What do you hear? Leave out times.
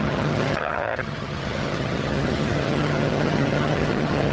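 Steady ocean surf breaking on the beach, with some wind noise on the microphone. Three brief, sharp sounds stand out.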